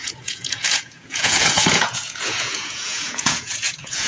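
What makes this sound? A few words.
packaging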